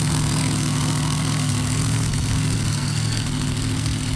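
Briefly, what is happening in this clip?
Front-engine nostalgia dragster's engine idling at the starting line, a steady low drone with a slight waver, for the last two-thirds of the clip.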